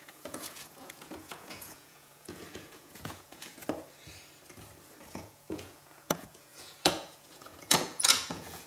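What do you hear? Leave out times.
Hands working the red plastic grille door of a cat carrier: an irregular run of clicks, knocks and rattles as the door is handled and opened.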